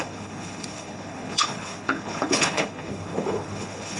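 Light kitchen clatter: a sharp click about one and a half seconds in and a quick run of small knocks about a second later, over a low steady hum.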